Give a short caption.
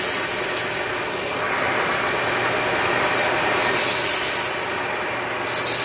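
Dyson Ball Multifloor vacuum running steadily through its hose wand, with a rough crunching rattle as rice, candy and rhinestones are sucked off the carpet. The rattle swells and eases as the wand sweeps back and forth.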